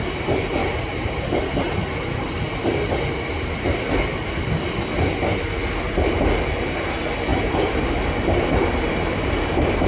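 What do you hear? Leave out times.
A freight train of Drax biomass hopper wagons rolling past, with a steady run of short clicks from the wheels.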